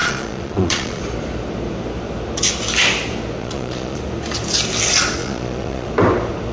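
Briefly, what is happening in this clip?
Hand trowel scraping and spreading compound over a concrete subfloor.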